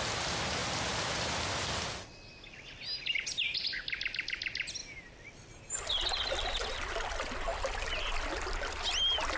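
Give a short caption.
A montage of nature recordings that changes abruptly several times.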